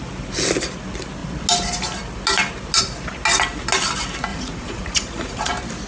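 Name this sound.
spoon on pan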